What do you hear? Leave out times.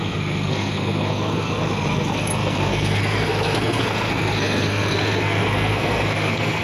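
Heavy diesel engine of a construction machine running steadily under load, its low drone shifting in pitch a few times.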